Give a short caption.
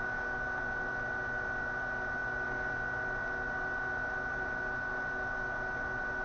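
Desktop CNC router running with a steady, unchanging high-pitched whine.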